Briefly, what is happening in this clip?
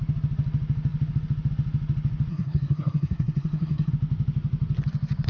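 Honda RS150 (Sonic 150) single-cylinder engine breathing through a fitted Suzuki Raider R150 Fi stock exhaust pipe.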